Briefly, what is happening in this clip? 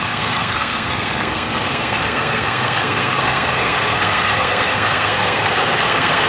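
TNT Large California Rocket Fountain firework going off.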